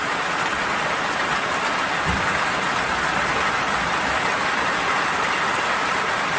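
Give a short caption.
Steady rain falling, an even hiss with no let-up.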